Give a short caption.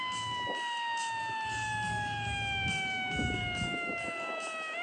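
Federal EQ2B mechanical siren on an airport crash fire truck, its wail sliding slowly down in pitch as the rotor coasts.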